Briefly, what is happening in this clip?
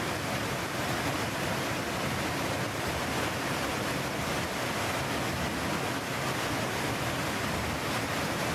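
Waterfall plunging into a pool inside a cave: a loud, steady rush of falling water.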